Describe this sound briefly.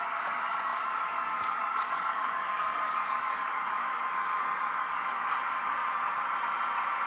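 Athearn Genesis HO-scale SD60E model locomotive running on the track, its factory Tsunami 2 sound decoder playing a steady diesel engine sound through the small onboard speaker, with a thin high whine over it. The sound grows slightly louder as it goes.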